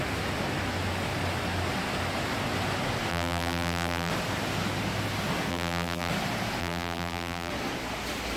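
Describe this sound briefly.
Floodwater rushing steadily across a flooded road.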